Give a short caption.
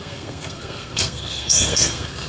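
Eating rice by hand from a stainless steel plate: fingers scraping and mixing rice against the metal and mouth sounds of eating, heard as scattered short clicks and brief scrapes at uneven intervals.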